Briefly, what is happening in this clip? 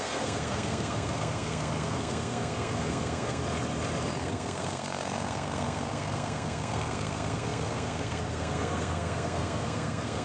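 Small off-road motorcycle engine running while riding over a gravel track, the engine note easing off and picking up again a few times.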